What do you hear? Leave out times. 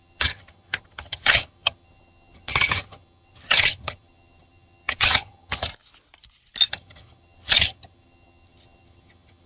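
Handgun magazine being loaded and clicked into place.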